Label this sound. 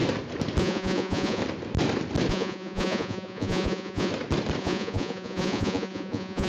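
fireworks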